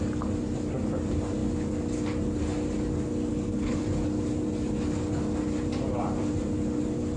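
A steady low hum holding a few fixed pitches, with a faint high whine, a few faint clicks and a brief faint voice about six seconds in.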